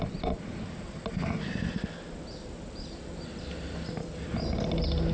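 Small clicks and rustles of hands working a fishing hook and live shrimp bait over faint river-bank ambience. About four and a half seconds in, the low, steady hum of a boat engine rises.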